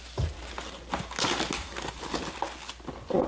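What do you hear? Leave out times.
Clear plastic shrink wrap being torn and crumpled off trading-card boxes, with irregular sharp crackles and snaps throughout as the boxes are opened and the foil packs handled.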